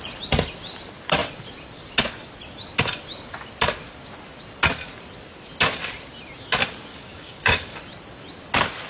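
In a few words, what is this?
chopping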